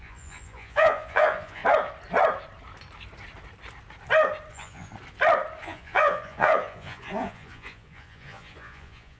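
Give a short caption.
Dog barking in short bouts of one to four quick barks, with a faint whine between bouts.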